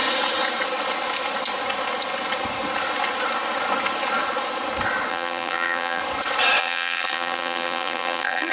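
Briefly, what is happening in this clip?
Swedish torch (burning split log) crackling, with a few sharp pops scattered through and short rustling bursts in between.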